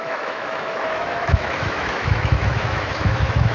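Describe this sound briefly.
Large audience of students applauding the lecturers.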